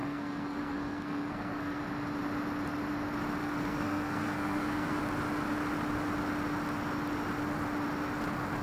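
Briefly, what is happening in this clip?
Electric motor and propeller of an Art-Tech Cessna 182 500-class RC plane, heard from on board.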